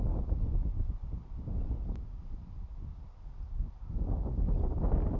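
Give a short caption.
Wind buffeting the microphone in gusts: a low rumble that swells and eases, with two long, stronger gusts.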